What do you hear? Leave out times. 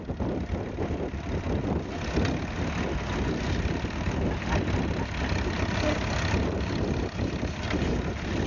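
Small vintage tractor engines running steadily under load as they pull mounted ploughs through stubble.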